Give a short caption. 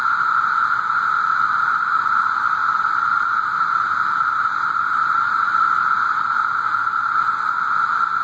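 Chorus of cicadas: a steady, unbroken high-pitched whine.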